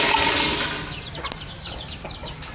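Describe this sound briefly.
Chickens.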